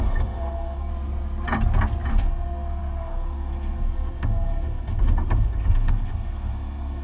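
Mini excavator's diesel engine running steadily under load, heard from inside the cab, with its hydraulics working the digging arm. Scattered clunks and knocks from the bucket and linkage as it digs, the loudest about a second in.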